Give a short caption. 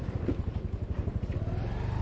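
TVS Jupiter 125 scooter's single-cylinder four-stroke engine running while being ridden, its note rising and falling with the throttle, with a heavy low rumble of wind on the microphone.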